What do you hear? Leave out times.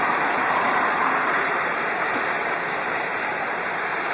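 Steady hiss of steam escaping from a DR Class 52 steam locomotive standing at rest, with no exhaust beats.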